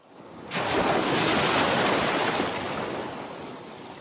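A rush of surf-like noise, like a wave breaking, that comes in sharply under a second in, swells and then fades away slowly.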